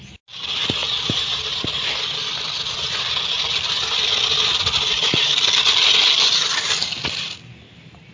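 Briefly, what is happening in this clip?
Toy RC off-road truck driving through a layer of loose grain, its tyres churning and scattering the grains in a steady hiss with scattered small clicks.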